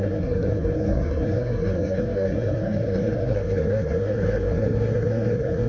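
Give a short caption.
Motorcycle engine running steadily at cruising speed with wind and road noise, holding an even pitch.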